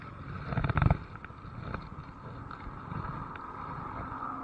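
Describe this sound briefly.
Kayak being paddled on a river.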